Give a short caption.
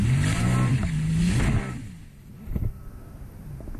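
Sea-Doo Spark Trixx jet ski's three-cylinder engine revving up and down as the throttle is worked, over wind on the microphone and water rushing past the hull.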